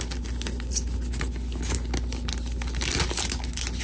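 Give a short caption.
Pokémon card booster packs being torn open by hand, with the pack wrappers crinkling and cards handled.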